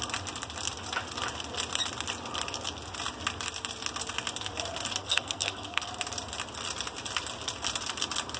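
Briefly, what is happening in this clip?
A group of mice gnawing and crunching dry food pellets: a faint, steady, fast patter of tiny crunches and clicks.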